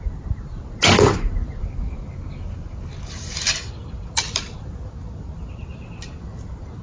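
Junxing Pharos II F261 takedown recurve bow, 35 lb medium limbs with an unsilenced string, shot once: a sharp twang of the released string about a second in, the loudest sound. Later comes a short rustle and two light clicks as the next arrow is handled and nocked.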